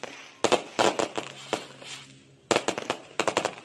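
Fireworks going off: rapid clusters of sharp bangs as aerial shells burst, one cluster about a second in and another near the end, with a short lull between them.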